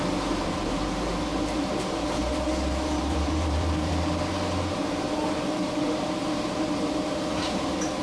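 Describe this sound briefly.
Inside a standing tram: a steady electrical hum of several held tones from its onboard equipment and ventilation, with a low rumble swelling through the latter half and a few faint clicks.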